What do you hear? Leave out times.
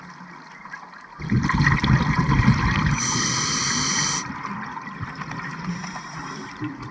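Scuba diver breathing through a demand regulator underwater: a short hiss of inhaled air through the regulator.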